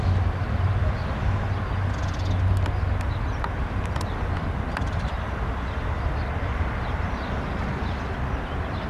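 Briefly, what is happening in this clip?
Beech C90A King Air's twin Pratt & Whitney PT6A turboprops running at taxi power, heard from afar as a steady engine noise.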